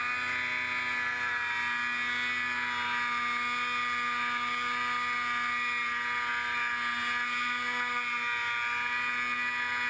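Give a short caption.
Snowmobile engine running hard at high, steady revs while pushing through deep powder.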